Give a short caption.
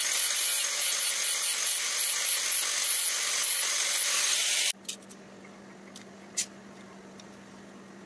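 Power tools working a steel sword blade made from a leaf spring.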